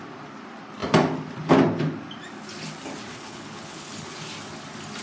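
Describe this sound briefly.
Kitchen tap running into a stainless steel sink as fish pieces are rinsed in a plastic colander.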